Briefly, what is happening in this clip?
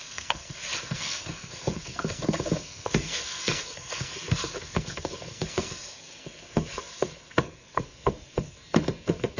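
Ground beef and chopped onion sizzling as they brown in a stainless steel pot, stirred with a wooden spatula.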